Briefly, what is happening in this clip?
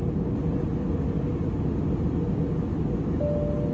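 Steady drone of engines and airflow inside the cabin of an Airbus A320neo airliner in flight.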